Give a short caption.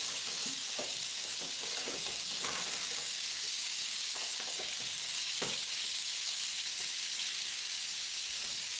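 Meatballs sizzling in hot oil in a frying pan, a steady hiss, with a few light knocks.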